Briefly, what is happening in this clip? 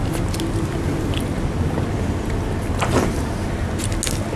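Close-miked eating.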